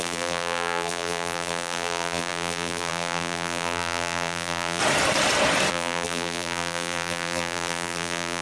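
Steady rushing and trickling of swimming-pool water: an even wash of noise with no distinct splashes or strokes.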